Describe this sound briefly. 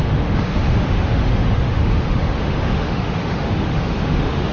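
Steady rushing of wind and surf, with wind buffeting the microphone as a deep rumble.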